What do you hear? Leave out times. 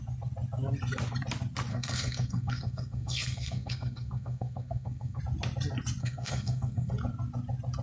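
Paper pages of a CD booklet being turned by hand, with three soft swishing rustles and a couple of sharp clicks from handling, over a steady low hum.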